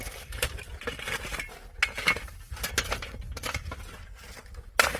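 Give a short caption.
Metal shovel blade scraping and chopping into stony dirt, with small stones clinking and rattling in irregular strokes.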